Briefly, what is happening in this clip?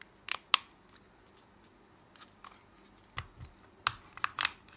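Plastic clips of a PS5 DualSense controller's shell clicking and snapping as the shell is pried open with a tool, the clips stiff on a new, never-opened controller. Scattered sharp clicks.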